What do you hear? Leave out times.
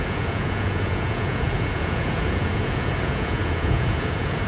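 Cabin noise inside a 2006 New Flyer city bus standing at a stop: a steady low rumble with faint steady tones, and passing cars outside.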